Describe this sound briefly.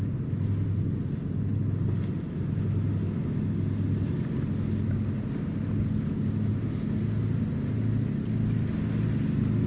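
Engines of large sportfishing boats motoring past through the inlet.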